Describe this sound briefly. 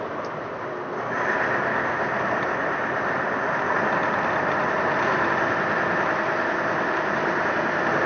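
A boat's engine running steadily.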